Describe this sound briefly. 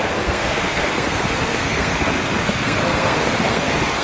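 Small waves breaking and washing up on a flat sandy beach: a steady surf hiss, with wind gusting on the microphone.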